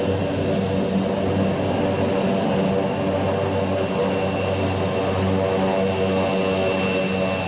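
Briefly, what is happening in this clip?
Pilatus PC-6 Turbo Porter's turboprop engine running as the plane taxis on a grass airstrip: a steady high turbine whine over the propeller's hum.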